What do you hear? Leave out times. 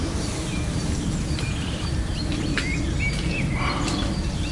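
Small birds chirping and singing in short, scattered phrases over a steady low rumble of outdoor background noise. A few brief rushes of noise cut in now and then.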